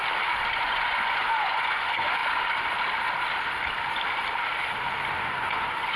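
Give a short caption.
Whitewater river water rushing around a kayak, a faint steady hiss with a few light knocks, slowly fading.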